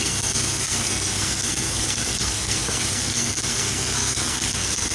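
Ghee and oil frying in a kadai with ginger, garlic, green chilli and mashed potato: a steady low sizzle with a few small crackles.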